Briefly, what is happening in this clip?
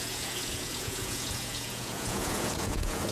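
Bathroom sink tap running steadily over a low steady hum.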